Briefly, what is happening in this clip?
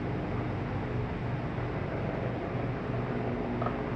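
Approaching helicopter.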